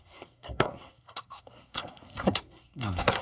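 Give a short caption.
Close-miked chewing of a forkful of food: irregular crunches, wet mouth clicks and smacks.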